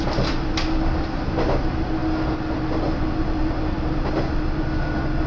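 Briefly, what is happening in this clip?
A diesel railcar running at speed, heard from on board: a steady hum from the drive under a rushing haze of running noise, with repeated clacks of the wheels over rail joints.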